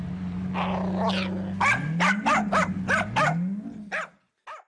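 Jack Russell terrier barking in a rapid run of about eight sharp barks from about two seconds in, then two short yips near the end. Under the first part runs a steady low drone that twice rises in pitch.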